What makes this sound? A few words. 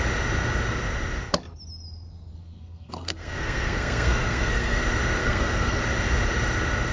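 water pump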